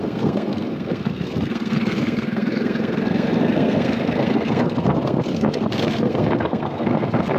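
Motorcycle engine running steadily while the bike rides along a road, with wind rushing over the microphone.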